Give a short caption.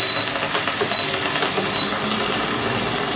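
Parboiled potato chunks sizzling steadily in hot oil in a frying pan, just after being added.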